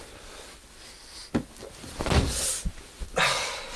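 Handling noise on a bed: a few dull thumps, the loudest a little past the middle, then a short hiss near the end.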